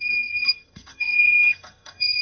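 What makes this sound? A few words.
CO detector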